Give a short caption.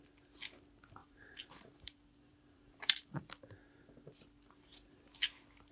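Gloved hands handling an airsoft hand grenade and its string tripwire: scattered clicks, taps and rustles of fabric gloves against the grenade's metal fuse and plastic body, with a few sharper clicks. A faint steady hum runs underneath.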